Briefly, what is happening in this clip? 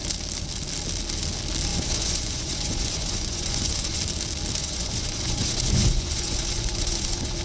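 Steady road noise heard from inside a car's cabin on a highway in heavy rain: a low tyre-and-engine rumble under the hiss of rain and wet spray on the car.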